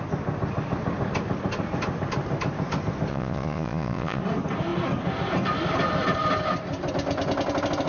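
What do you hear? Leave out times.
Vintage tractor engine running with a rapid, even beat.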